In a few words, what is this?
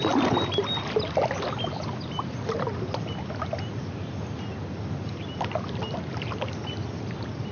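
water lapping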